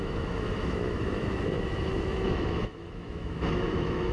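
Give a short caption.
Motorcycle engines running at road speed in a group, with heavy wind rush on the bike-mounted camera. The engine tones hold and shift in pitch.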